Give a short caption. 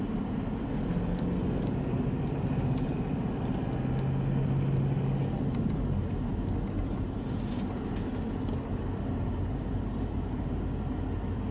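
Cabin sound of a Mitsubishi Pajero Sport's 2.5-litre four-cylinder turbodiesel driving slowly on snow, the engine note rising and falling with the throttle.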